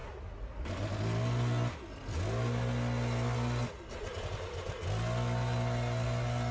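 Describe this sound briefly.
Gas-powered backpack leaf blower running at high throttle with a steady engine drone. Its note drops away and comes back several times as the throttle is eased off and opened again.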